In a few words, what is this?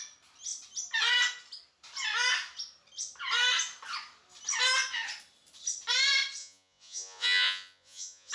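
parrot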